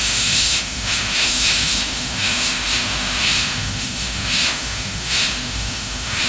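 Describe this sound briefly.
Abrasive rubbing strokes, like sanding, on a model car's parts.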